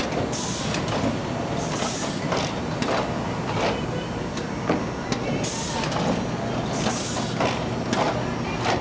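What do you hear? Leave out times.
AWT four-colour automatic screen printing press cycling.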